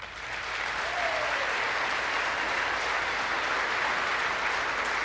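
A large chamber full of lawmakers applauding: the clapping swells over the first second, holds steady, and dies away near the end.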